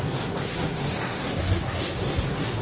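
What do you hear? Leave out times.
Duster rubbing chalk off a blackboard in quick, even back-and-forth strokes.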